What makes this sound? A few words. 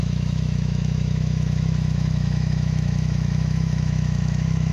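motorcycle exhaust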